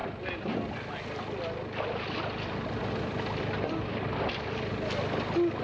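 An engine running steadily under wind on the microphone, with people's voices in the background.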